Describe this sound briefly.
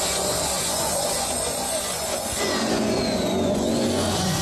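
Electric die grinder running at high speed.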